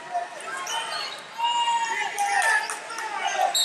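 Voices calling out across a large hall, with a few sharp knocks about two and a half seconds in.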